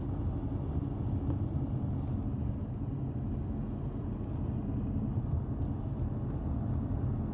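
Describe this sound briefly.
Steady road noise inside a moving car: engine and tyre rumble on a wet highway.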